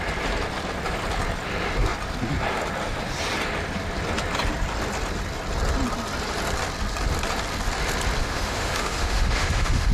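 Wind buffeting the microphone and road noise while riding a road bike, a steady rumbling rush that turns gustier and louder near the end.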